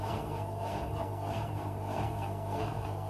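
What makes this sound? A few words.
drain pump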